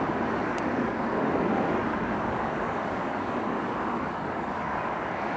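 Airbus A320neo's CFM LEAP-1A turbofan engines at takeoff power, heard from the ground as a steady rushing jet roar as the airliner climbs away. The sound eases slightly over the last few seconds as it recedes.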